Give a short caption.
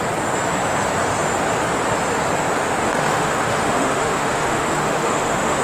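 Steady outdoor bush ambience: a high, continuous insect chirring over an even background hiss.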